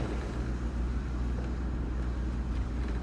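Steady low drone of road and engine noise inside a moving car's cabin.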